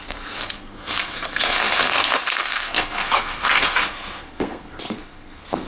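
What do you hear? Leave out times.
Paper rustling and crinkling in irregular bursts as sheets and crumpled packing paper are handled over a cardboard box.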